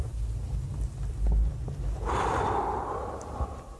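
A dull low bump about one and a half seconds in, then a man's long breathy sigh that starts about two seconds in, lasts over a second and fades out.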